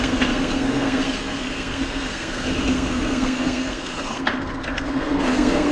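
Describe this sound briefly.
Mountain bike rolling down a dirt singletrack: knobby tyres on packed dirt and fallen leaves, the bike rattling over bumps, with a steady buzzing hum.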